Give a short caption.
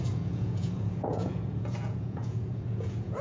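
Metal parts of a homemade drill-press stand being handled and set down on concrete, with scattered clinks and knocks.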